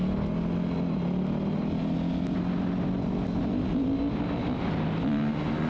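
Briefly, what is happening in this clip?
Yamaha YZ250 two-stroke dirt bike engine running while ridden.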